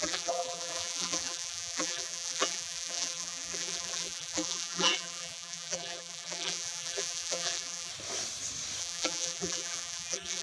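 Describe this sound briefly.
Cold leftover rice frying in oil in a large metal kadai: a steady sizzle, with a flat metal spatula scraping and tapping against the pan as the rice is stirred.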